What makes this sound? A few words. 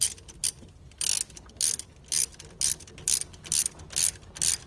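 ratchet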